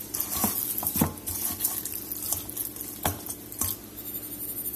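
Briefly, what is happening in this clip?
Raw chicken thighs and drumsticks tossed by hand in a stainless steel bowl to coat them in oil and bouillon powder: soft wet squishes and slaps with a few sharper knocks.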